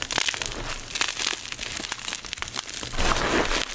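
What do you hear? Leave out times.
Blocks of gym chalk crunching and crumbling as bare hands break and squeeze them into loose chalk powder. A continuous run of crackling crunches.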